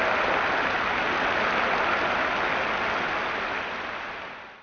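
Tennis crowd applauding, a dense even clatter of clapping that fades out and stops just before the end.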